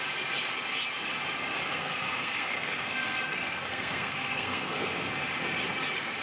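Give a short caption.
Empty hopper freight train rolling past on the rails, being pushed from the rear by three QL-class diesel locomotives.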